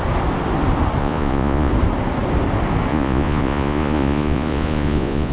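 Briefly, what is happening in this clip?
Ocean surf breaking and washing up the beach in a steady roar that swells and eases with each wave, with wind rumbling on the microphone.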